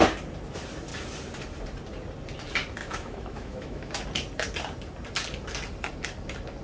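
Oil crackling and popping as it heats in a stainless steel pot: irregular sharp pops, with a loud one right at the start and quicker clusters in the second half.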